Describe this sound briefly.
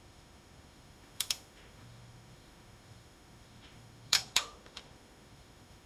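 Hand ratchet clicking in short bursts as a small bolt on the oil pickup tube brace is run down snug by hand.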